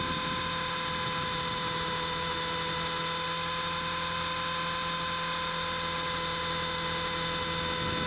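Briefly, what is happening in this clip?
T-Rex 450 clone RC helicopter's electric motor and rotor running in flight, a steady high whine heard from a camera mounted on the helicopter.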